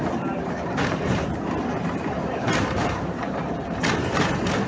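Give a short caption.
Historic Konstal N-type tram running along the rails, heard from inside the car: a steady low rumble with frequent sharp clacks and rattles.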